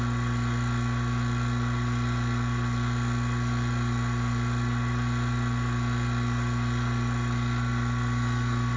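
Refrigeration vacuum pump running with a steady, even hum while it pulls a deep vacuum on manifold gauges.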